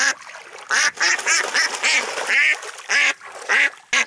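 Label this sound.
duck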